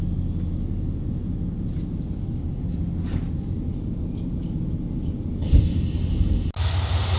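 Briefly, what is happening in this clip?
Diesel railcars idling at a station stop: a steady low engine hum.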